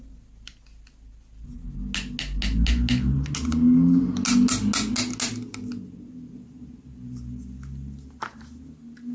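Toy food pieces being handled and set against a plastic play tray: a run of about five quick, sharp clicks about one and a half seconds in and another run around halfway, over low handling noise.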